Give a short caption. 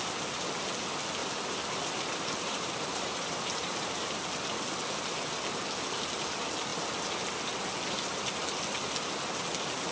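Steady rainfall: a constant, even hiss of many drops with no breaks.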